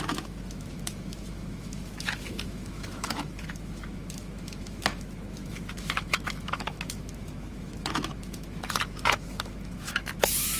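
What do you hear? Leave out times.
Irregular short clicks and clinks over a low steady hum.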